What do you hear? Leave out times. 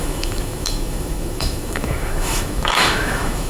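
Plastic Lego bricks being handled and fitted together, giving a few separate sharp clicks.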